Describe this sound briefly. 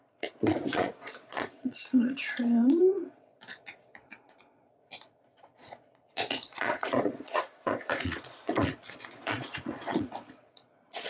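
Paper and tape handling on a craft table: tape pulled off a roll and torn, and paper pieces rustled, pressed down and set aside, in short separate bursts.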